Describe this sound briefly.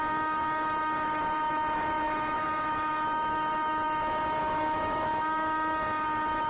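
Electric motor and propeller of a Sonicmodell AR Wing flying wing, heard from its onboard camera: a loud, steady whine at constant throttle over a rush of air.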